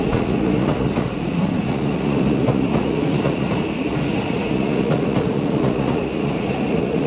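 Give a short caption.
JR West 323-series electric train pulling away.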